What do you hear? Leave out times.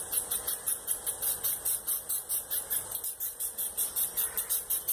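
Crows cawing in short runs of about four calls, heard a few times, over a fast, even, high-pitched ticking that carries on throughout.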